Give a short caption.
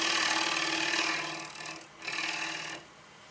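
Wood lathe switching on and running with a steady hum.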